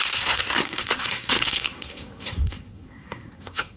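Foil wrapper of a Pokémon card booster pack crinkling and tearing as the cards are pulled out of it. After about two seconds this gives way to quieter clicks and slides of the cards being handled, with a soft thump a little past halfway.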